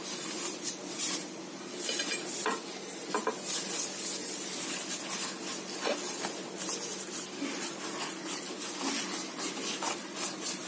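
Hands spreading raw minced-meat filling inside a flatbread loaf: soft rubbing and rustling of bread and meat, with a few light taps, the sharpest about two and a half seconds in.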